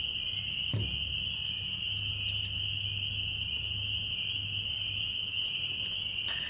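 Crickets singing outside at night, an unbroken high, even chorus. A single sharp click sounds about half a second in.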